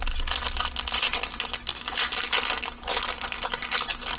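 A Magic: The Gathering booster pack's foil wrapper crinkling and tearing as it is opened by hand, a dense run of crackles with a sharper snap about a second in.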